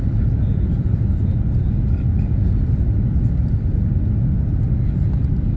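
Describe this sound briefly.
Steady low rumble of engine and airflow noise in the passenger cabin of an Airbus A330-200 on final approach to landing.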